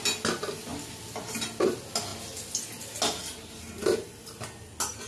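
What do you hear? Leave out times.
Metal utensil scraping and clinking against a kadai as fried potatoes are lifted out of the hot oil.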